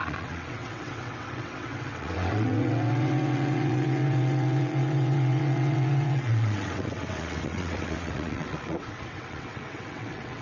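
A river boat's outboard motor: it eases off at the start, speeds up again with rising pitch a couple of seconds in, holds a steady high run for about four seconds, then throttles back to a lower, rougher running sound.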